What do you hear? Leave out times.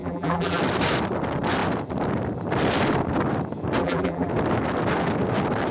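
Wind buffeting the microphone from the window of a moving passenger train, over the steady running noise of the coaches on the track.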